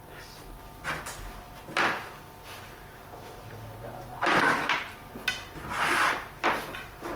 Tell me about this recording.
Two guys playing bob at Krogerup Højskole